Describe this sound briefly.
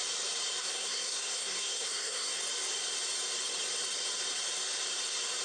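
Hand brazing torch flame hissing steadily and unbroken as it heats a copper line joint for silver soldering onto an air-conditioner A-coil.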